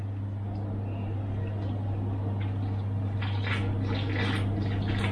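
Beer gulped straight from cans: a run of quick swallowing gulps beginning about halfway through, over a steady low hum.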